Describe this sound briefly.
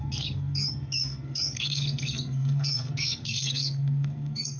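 Rosy-faced (peach-faced) lovebirds chattering together: rapid, shrill chirps and squawks tumbling over one another, over a low steady hum.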